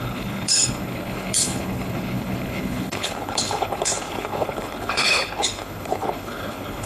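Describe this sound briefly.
Metal fork and table knife clicking and scraping against a wooden cutting board while mashing and cutting a crumbly white lump of food, in about nine short, sharp, irregular knocks.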